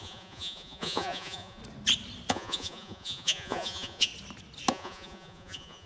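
Tennis rally on an outdoor hard court: racket strikes and ball bounces about every second and a quarter, the near player's shot loudest at the start. Short high shoe squeaks on the court surface come between the shots.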